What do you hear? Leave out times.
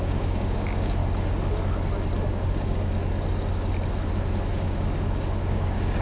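Fishing boat's engine running at a steady low hum.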